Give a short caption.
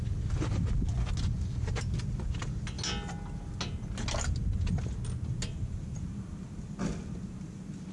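Steel socket and wrench clinking against the wheel hub as they are fitted onto the axle nut: scattered sharp clicks, some with a short metallic ring.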